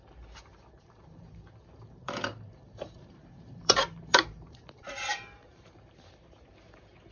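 Metal spoon knocking and scraping against a large metal cooking pot as chicken curry is stirred: a few clinks in the middle, the two sharpest close together, then a short scrape.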